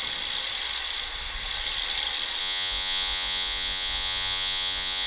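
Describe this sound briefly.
High-speed dental handpiece with water spray cutting a tooth down for a crown: a steady high hiss under a thin whine whose pitch wavers and dips as the bur bears on the tooth.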